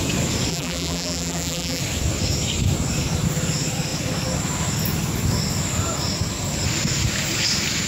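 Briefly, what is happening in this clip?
Rural field ambience.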